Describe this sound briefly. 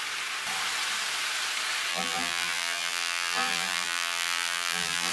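Spiced lamb pieces sizzling as they fry in oil in a cast-iron pot, stirred with a wooden spoon that scrapes and knocks against the pot now and then.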